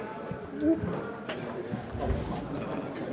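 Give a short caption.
Indistinct voices of a lacrosse team walking in gear down a corridor, with scattered footsteps and light clicks of equipment.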